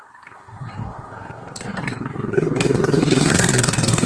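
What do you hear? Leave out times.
Coach bus driving past close by.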